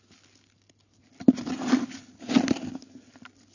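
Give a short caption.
Hands scrabbling through crumbly soil and tearing roots while lifting a young mycorrhized plant and its soil into a plastic bucket.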